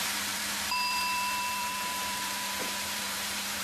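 Pork and kimchi sizzling steadily in a frying pan. About a second in, a single metallic ding rings out and fades over a second or so.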